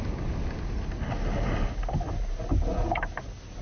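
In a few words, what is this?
microphone noise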